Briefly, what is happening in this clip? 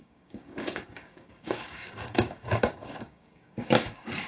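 Packing tape being torn off a cardboard box as its flaps are pulled open, in several short noisy bursts of ripping and cardboard handling.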